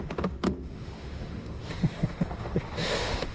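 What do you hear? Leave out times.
Bow-mounted electric trolling motor running with a low steady hum on a bass boat.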